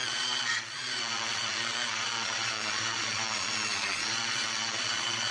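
Battery-powered lawn edger running steadily as its blade cuts the grass edge along a concrete kerb: a steady motor whine over a grinding cutting noise. A single sharp knock comes about half a second in.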